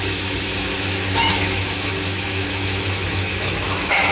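A steady low hum, like a motor or mains hum. A short hissing swell comes about one and a half seconds in, and a sharper, louder burst of noise near the end.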